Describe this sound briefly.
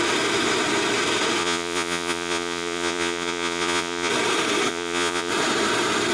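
Handheld gas torch burning with a steady blue flame, a constant rushing hiss that does not change, while it heats a metal head pin to fuse vitreous enamel frit onto it.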